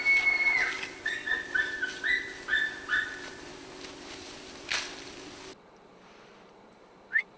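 Elk bugle: a whistle that rises sharply, holds high for about a second and a half, then breaks into a run of about six short stepped notes. A sharp click follows a couple of seconds later, and another near the end.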